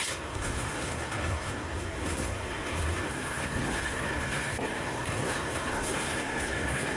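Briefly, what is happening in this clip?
Moving passenger train heard from inside the carriage: a steady rumble with a thin high whine over it, and scattered sharp knocks and clanks.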